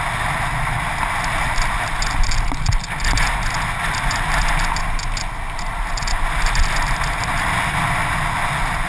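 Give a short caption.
Mountain bike descending a dirt singletrack at speed: a steady rush of wind and tyre noise with scattered sharp knocks and rattles as the bike hits bumps, picked up by a camera riding on the bike.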